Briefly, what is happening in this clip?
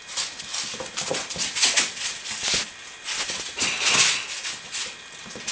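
Kittens scampering and pouncing on a hard floor: irregular pattering, scrabbling and scuffing of small paws, with occasional thumps.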